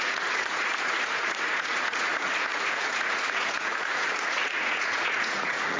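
Audience applauding: dense, steady clapping from a roomful of people that thins out near the end.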